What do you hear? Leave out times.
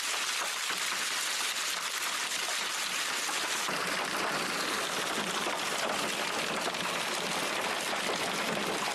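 Hail and rain pelting down hard, a dense, steady hiss of countless small hailstone impacts.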